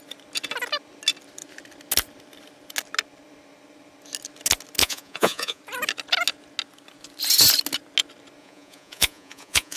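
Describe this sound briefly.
Scattered light clicks and knocks of hand tools and lumber being handled on a concrete slab, with three brief rustling noises.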